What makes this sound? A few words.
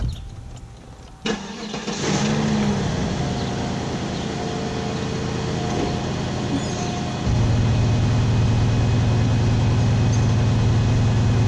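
car engine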